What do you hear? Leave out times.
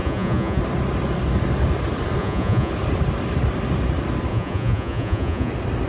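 A motor vehicle driving along a road.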